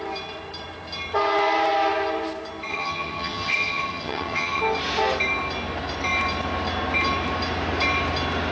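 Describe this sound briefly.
Amtrak passenger train's air horn sounding a series of blasts for a grade crossing.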